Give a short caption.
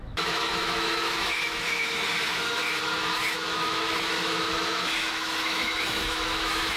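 Car wash vacuum running steadily with a fixed whine, its nozzle drawn over a fabric convertible top.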